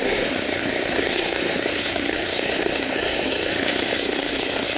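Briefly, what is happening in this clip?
Small electric motor driving a Lego Technic plastic gear train, a steady whirring grind of meshing gears as it raises the boom.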